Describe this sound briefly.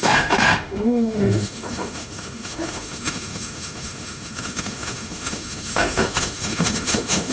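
Wire whisk beating sabayon (egg yolks and sugar) over the heat in a stainless-steel conical sauteuse, making a rapid metallic scraping and clicking against the pan.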